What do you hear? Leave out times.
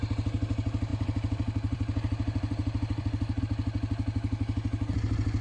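Honda NX250 Dominator's single-cylinder four-stroke engine running at a steady pace while the bike is ridden along a dirt and gravel track.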